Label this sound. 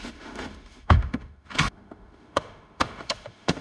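car interior trim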